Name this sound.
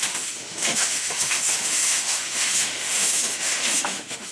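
wind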